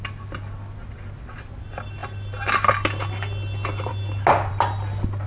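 Small clicks and scraping as the electric iron's plastic and metal parts are handled and fitted back together, with two sharp clicks a little past halfway, the first the louder.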